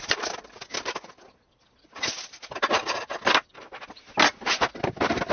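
Aluminium track saw guide rail being slid and scraped across a plywood sheet as it is positioned for a cut, with hands and knees shuffling on the board. Irregular scraping strokes, with a short pause a bit under one and a half seconds in.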